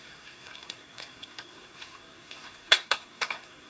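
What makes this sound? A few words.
laughter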